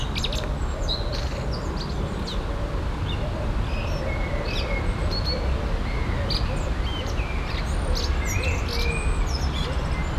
Düsseldorf, saarwerden street, garden - düsseldorf, saarwerden street, garden
inside a back house garden in the warm, mellow windy evening. a blackbird singing in the early spring.
soundmap nrw - social ambiences and topographic field recordings